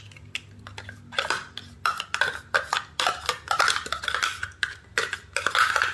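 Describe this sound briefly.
A metal spoon scraping yogurt out of a plastic pot into a glass bowl.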